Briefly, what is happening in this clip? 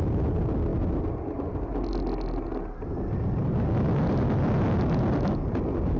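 Wind buffeting the microphone and road noise while riding a Daymak 72-volt electric scooter, over a steady low hum, with scattered knocks from bumps.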